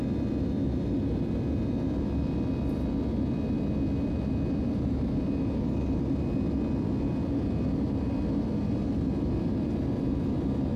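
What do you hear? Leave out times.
Jet airliner's engines and airflow heard inside the passenger cabin during the climb after takeoff: a loud, steady drone with a few faint, steady whining tones.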